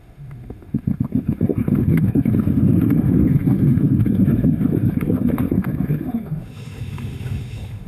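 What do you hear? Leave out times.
Scuba diver breathing underwater.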